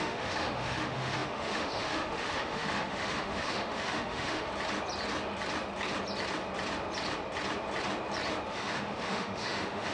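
Potter's wheel spinning with a quick, regular swishing rhythm as wet hands rub and shape the rim of a clay jar turning on it, over a low steady hum.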